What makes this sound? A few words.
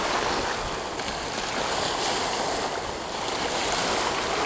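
waves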